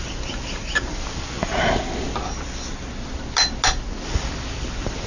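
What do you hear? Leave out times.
Ball powder being tipped from a metal scale pan through a plastic funnel into a .30-06 rifle case. It is mostly quiet.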